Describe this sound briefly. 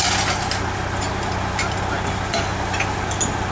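Sharp metal clanks and knocks from work on a steel trailer and equipment skid.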